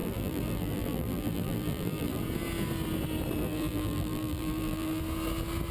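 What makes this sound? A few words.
motorcycle engine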